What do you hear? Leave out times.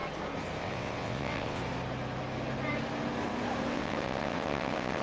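Bus engine heard from inside the passenger cabin.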